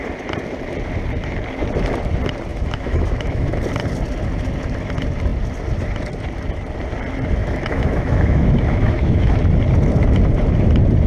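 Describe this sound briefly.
Mountain bike descending a loose dirt and gravel track: tyres rolling over stones and the bike rattling with frequent clicks over bumps.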